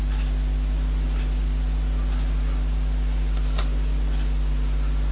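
Steady low electrical hum with a clock ticking faintly about once a second, and one sharper click a little before four seconds in.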